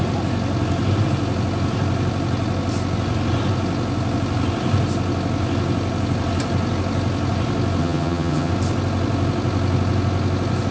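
JCB 3DX backhoe loader's diesel engine running steadily at a low, even speed while its front loader bucket holds up a tipped truck.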